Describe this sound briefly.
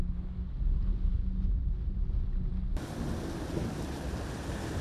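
Boat engines and rough inlet waves, with wind buffeting the microphone.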